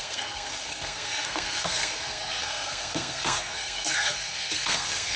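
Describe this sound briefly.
Raw chicken pieces sizzling in hot sesame oil with browned garlic and ginger in a stainless steel pot while a metal ladle stirs them.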